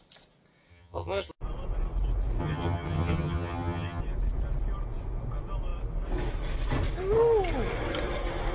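Steady, loud low rumble of a car driving, heard through a dashcam inside the cabin, starting abruptly about one and a half seconds in. About three-quarters of the way through there is a brief tone that rises and then falls.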